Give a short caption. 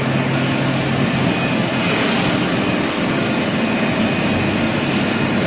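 Steady machinery noise of a running rubber extrusion and vulcanization line, its fans, motors and conveyors making a constant whooshing hum.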